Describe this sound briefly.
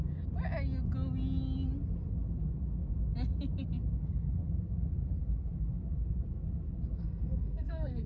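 Steady low road and engine rumble of a moving car heard from inside the cabin.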